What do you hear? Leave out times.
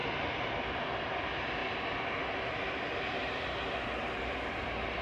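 Pilatus single-engine turboprop landing and rolling out.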